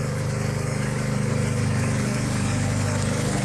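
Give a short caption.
Stiga ride-on lawn tractor's engine running steadily as it drives, a constant engine hum.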